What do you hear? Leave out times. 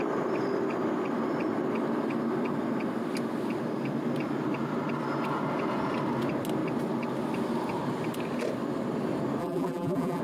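Car cabin noise while driving slowly.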